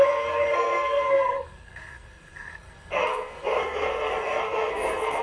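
LGB model locomotive: a steady whistle-like tone for just under two seconds, then a short pause. About two and a half seconds in, a steady running sound starts as the train sets off round the track.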